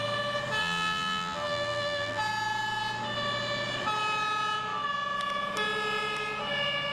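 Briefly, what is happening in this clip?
Two-tone sirens of fire engines setting out on an emergency call, stepping back and forth between a high and a low note. The sirens overlap out of step.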